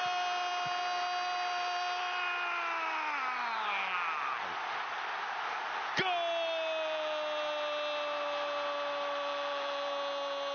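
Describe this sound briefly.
A Spanish-language football commentator's drawn-out goal call.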